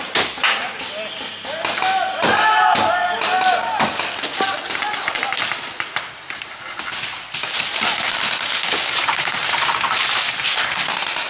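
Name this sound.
paintball marker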